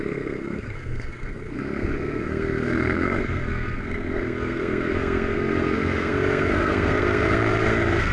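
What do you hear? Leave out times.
Stomp pit bike's small single-cylinder four-stroke engine revving up and down as it is ridden off-road, the pitch climbing and falling with each burst of throttle.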